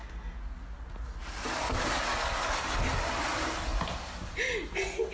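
Plastic milk crate scraping and bumping across a tile floor as a toddler pushes another child sitting in it, a rough hissy scrape for a few seconds, with a short child's vocal sound near the end.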